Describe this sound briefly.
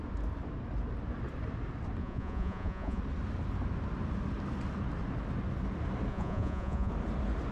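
Street traffic.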